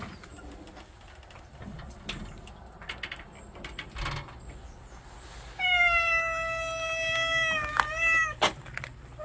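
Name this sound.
cat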